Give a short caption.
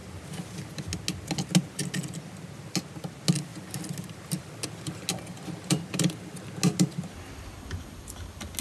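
Scattered light clicks and taps of a circuit board and 3D-printed plastic case parts being handled and pressed together.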